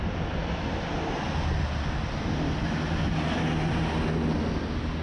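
Street traffic: a motor vehicle's engine hum with road noise close by, swelling slightly in the second half.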